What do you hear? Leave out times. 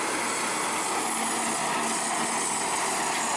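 Kubota B7500 HST compact tractor's 21-horsepower three-cylinder diesel running steadily as the tractor drives past close by, its 72-inch Bush Hog finishing mower cutting grass.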